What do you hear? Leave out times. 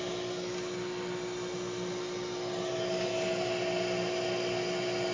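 Heat gun running with a steady fan hum and hiss, heating suspect transistors on an amplifier board to see whether the channel's noise gets worse with temperature.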